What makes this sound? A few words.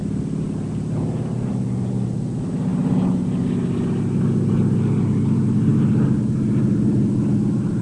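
propeller airplane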